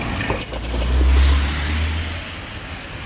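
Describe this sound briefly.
Electroputere 060-DA (LDE2100) diesel-electric locomotive's Sulzer engine running as it hauls a freight train, under a steady hiss of rain.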